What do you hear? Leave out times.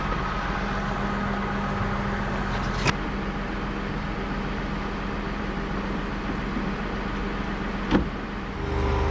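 John Deere 8270R tractor's six-cylinder diesel engine idling steadily.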